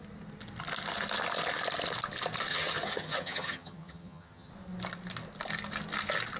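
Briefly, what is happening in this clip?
Chopped octopus and conch pieces tipped from a plastic bowl into a large aluminium pot of steaming water, splashing in. It comes in two pours.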